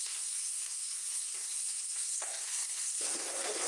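Fresh curry leaves sizzling and popping in very hot corn oil, a steady loud hiss with scattered spits. About three seconds in, a spatula stirs through the pan, adding a rougher stirring noise over the sizzle.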